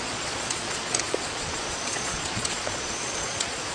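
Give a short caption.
Short, sharp crunches and clicks of fried diving beetles (Dytiscus) being chewed and picked from a pile, scattered irregularly.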